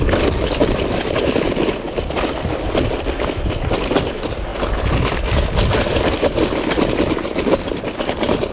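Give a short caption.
Wind buffeting the bike-mounted camera's microphone and mountain-bike tyres rumbling over a dirt and gravel trail at speed, with scattered knocks and rattles from the bike.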